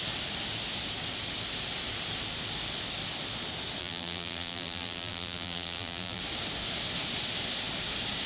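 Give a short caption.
Ocean surf breaking and washing up the beach: a steady, unbroken wash of noise with a low rumble under it.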